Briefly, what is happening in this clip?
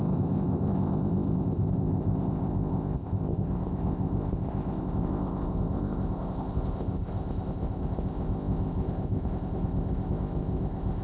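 Honda Win 100 motorcycle ridden at light throttle: its engine runs steadily under a loud, constant rush of wind over the microphone.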